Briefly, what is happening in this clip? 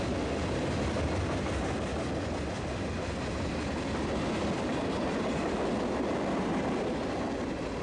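Freight cars of a fast-moving Union Pacific manifest train rolling past, a steady noise of steel wheels running on the rails that carries on without a break.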